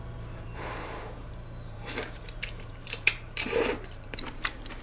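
A few short clicks and knocks over a steady low hum, the loudest about three and three and a half seconds in.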